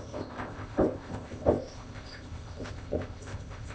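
Naked mole-rats calling in their colony: short chirps, about five scattered through the four seconds, with faint higher falling chirps between them.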